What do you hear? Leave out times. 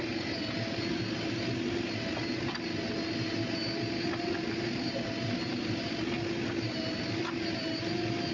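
JCB backhoe loader's diesel engine running steadily under load while the backhoe arm digs, a loud held drone with a slight waver in pitch.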